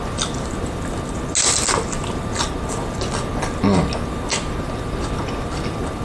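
Crunchy hard-shell taco being chewed close to the microphone: scattered crisp crunches, loudest in a quick burst of several about a second in. About three and a half seconds in there is one short low sound that falls in pitch.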